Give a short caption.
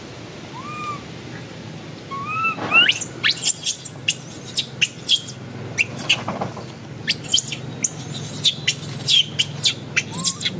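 Baby long-tailed macaque crying.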